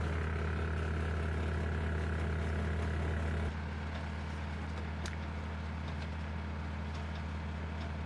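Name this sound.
wood chipper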